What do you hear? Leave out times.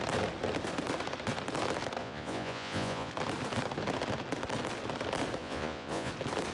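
New Year's fireworks and firecrackers going off in a dense, unbroken barrage of bangs and crackles.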